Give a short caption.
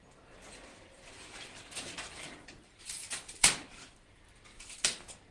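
Thin dry twigs rustling and being snapped by hand.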